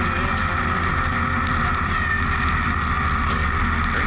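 Snowmobile engine running steadily as the sled drives over packed snow.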